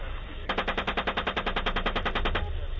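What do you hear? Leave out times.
Rapid automatic gunfire in several long bursts, heard through narrow, radio-like audio, with short bits of radio voice between the bursts.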